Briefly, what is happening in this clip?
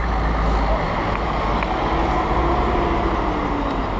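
Busy city street traffic: cars, a box truck and a city bus running and passing, with a steady low engine rumble.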